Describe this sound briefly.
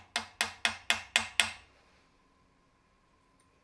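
Hammer tapping a small rivet to fix a metal nameplate onto a drill press head.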